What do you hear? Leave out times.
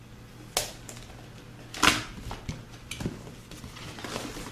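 Cardboard box being handled and opened: scattered taps, knocks and scrapes of cardboard, with two louder knocks.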